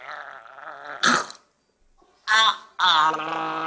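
A woman's voice making a gargling, gurgling noise in her throat with her mouth held open, as if taking pretend medicine. Two short, louder vocal sounds come about a second and two and a half seconds in, followed by a long steady held note.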